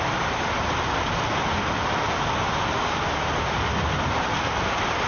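Steady rain falling, an even hiss loud enough that one has to talk loudly to be heard over it.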